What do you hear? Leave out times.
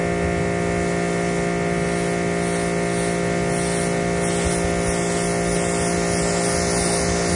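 Electric pressure washer running with a steady hum while its wand sprays water onto a car, the spray hissing.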